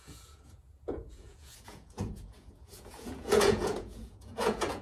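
A square metal tube cross brace being fitted across a car body's stripped interior, knocking and scraping against the body metal in four or five separate bumps. The loudest comes about three and a half seconds in.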